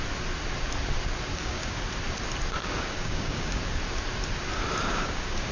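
Sparse computer mouse clicks over faint room noise, with one sharper click about two and a half seconds in.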